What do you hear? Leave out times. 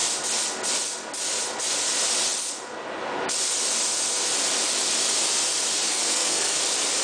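Compressed-air paint spray gun with a gravity-feed cup hissing steadily as paint is sprayed.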